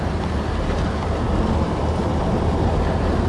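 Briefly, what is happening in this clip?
Steady road and engine noise heard from inside a moving car's cabin: an even low rumble with tyre and wind hiss.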